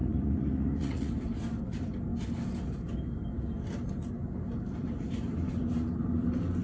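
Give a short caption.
Steady low rumble of city traffic.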